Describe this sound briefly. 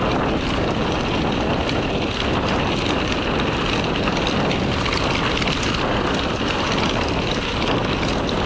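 Wind rushing over the microphone, with rolling noise from an electric mountain bike riding at speed along a trail.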